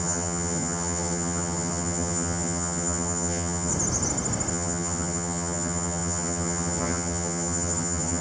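A cricket's high-pitched trill, a steady run of fast, evenly spaced pulses with no pauses.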